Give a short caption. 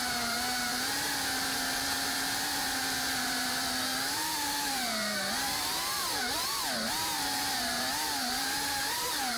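FPV quadcopter's brushless motors and propellers whining, the pitch rising and falling with throttle as it manoeuvres.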